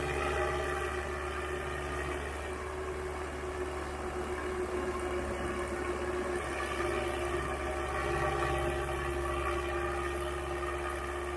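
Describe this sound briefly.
Sonalika tractor's diesel engine running steadily at low speed, with a constant hum and one steady tone.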